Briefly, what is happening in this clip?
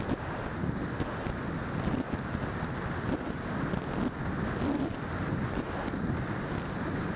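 Steady whine of the PopWing's electric motor and propeller, picked up by the onboard camera.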